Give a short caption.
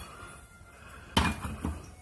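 Scattered hard clinks and knocks as parts are handled at a car's open fuel tank sender opening.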